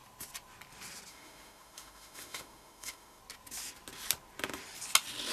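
A sheet of kami origami paper rustling and crinkling as it is folded and creased by hand, with several sharp crackles of the paper in the second half.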